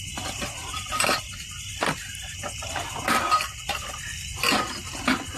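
Night chorus of crickets, a steady high trill. Six short, sharp knocks and clicks are scattered over it, the loudest about halfway through.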